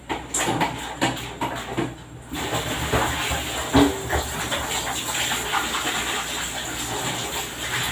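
A brief whimper from a Shih Tzu puppy about four seconds in, among scattered soft knocks and a steady hiss that starts partway through.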